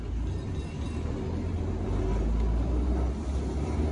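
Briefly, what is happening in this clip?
1896 Hammond streetcar heard from aboard, rolling along the rails.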